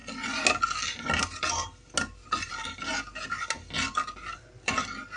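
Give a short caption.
Steel ladle stirring milk, broken wheat and sugar in an aluminium pressure cooker, scraping and clinking against the metal pot in quick strokes.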